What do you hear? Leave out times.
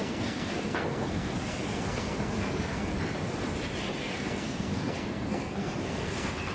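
A train hauled by EMD diesel locomotives rolling steadily past at close range: a continuous rumble with repeated clicks as wagon wheels cross rail joints.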